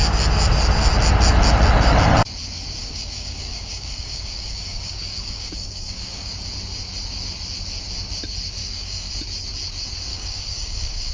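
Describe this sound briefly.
Cicadas chirring: a dense, rapidly pulsing high buzz over a low rumble.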